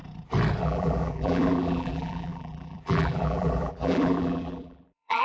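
Lion roaring: four loud roars in two pairs, each trailing off, the last fading out shortly before the end.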